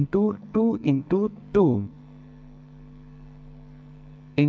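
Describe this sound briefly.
Steady electrical mains hum, heard on its own in the pauses.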